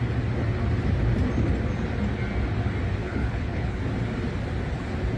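Kintetsu electric commuter train running, a steady low rumble of wheels and motors heard from inside the car.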